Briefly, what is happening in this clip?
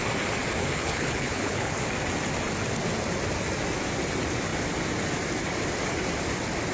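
Rocky mountain stream rushing and splashing over boulders, a steady, unbroken flow of white water.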